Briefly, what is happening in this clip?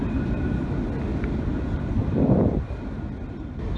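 Electric tram pulling away from a stop.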